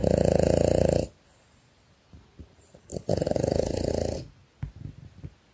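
French bulldog snoring in his sleep: two long, loud, fluttering snores, each a little over a second and about three seconds apart, with faint short snuffles between them.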